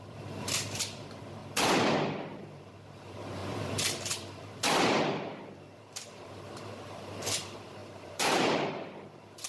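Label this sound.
shotgun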